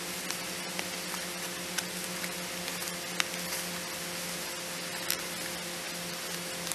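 A faint steady hum runs throughout. Over it come soft, scattered ticks and rustles of a needle and thread being worked through cotton fabric in hand sewing, with one sharper tick about three seconds in.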